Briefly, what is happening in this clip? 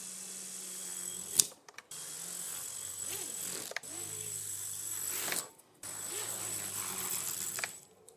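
Small electric RC helicopter's brushless main-rotor motor whining as it spins up, with several sharp clacks as the rotor blades and frame hit the ground while the machine tips and lurches on its first test.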